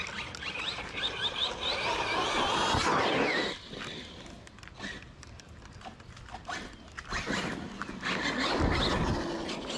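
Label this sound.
RC car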